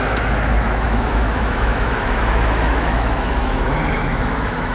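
Steady city street traffic noise: a constant low hum of engines and road rush, with a couple of faint clicks just after the start.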